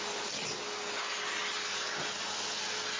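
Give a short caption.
Vacuum cleaner switched on.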